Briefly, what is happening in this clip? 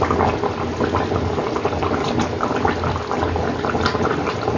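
Chicken curry boiling in a kadai: a steady bubbling with many small pops as the thin gravy boils.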